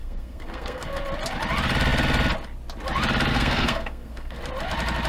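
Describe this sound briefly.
Juki TL-2010Q single-needle lockstitch sewing machine basting long stitches through a quilt sandwich.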